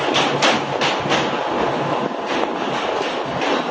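Mumbai suburban electric local train running, heard from its open doorway: a steady loud rumble with repeated sharp clacks from the wheels and carriages.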